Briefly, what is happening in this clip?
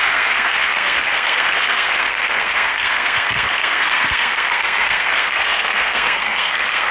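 Audience applause in a lecture hall.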